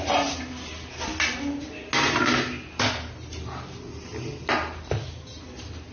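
Stainless steel bowl and plate knocking and clinking on the countertop as they are moved about, several separate clanks with the loudest about one and a half seconds in.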